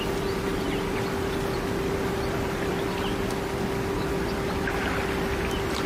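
Outdoor ambience: a steady low hum with an even hiss underneath, and scattered faint, short high chirps.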